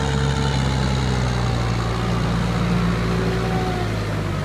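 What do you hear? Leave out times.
Kubota M6040SU farm tractor's diesel engine running steadily as it works a flooded rice paddy.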